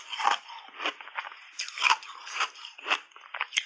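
Refrozen, reshaped ice being chewed in the mouth: a string of separate crisp crunches, roughly two a second and unevenly spaced.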